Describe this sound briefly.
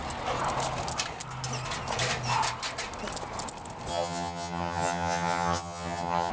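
A beagle and a larger long-haired dog play-fighting, with barks, yips and whimpers coming in irregular bursts throughout.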